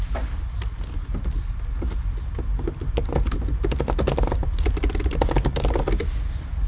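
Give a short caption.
Typing on a computer keyboard: scattered key clicks.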